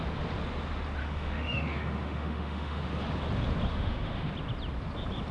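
Baltic Sea surf washing steadily on the beach. A bird gives a short call about one and a half seconds in, and a quick run of high chirps follows a little later.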